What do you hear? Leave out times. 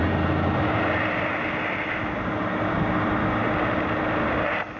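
Gum-removal wand spraying hot water and steam onto concrete, a loud hiss that starts and stops several times as the trigger is worked, over the steady hum of the machine.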